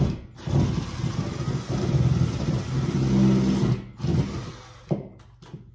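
Ryobi cordless drill backing the screws out of a wall-mounted curtain rod bracket: a brief burst, then a steady run of about three seconds, then another short burst and a click.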